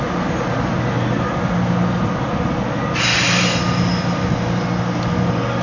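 Korail Line 1 electric train moving through the station: a steady rumble of wheels on rail with a low motor hum, and a brief burst of hiss about two and a half seconds in.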